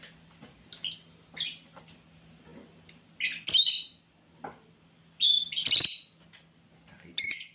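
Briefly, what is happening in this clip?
Lovebirds chirping and squawking in short, sharp, high-pitched calls, coming in irregular bursts, some much louder than others.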